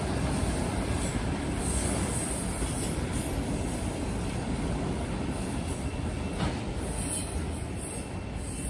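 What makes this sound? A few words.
freight train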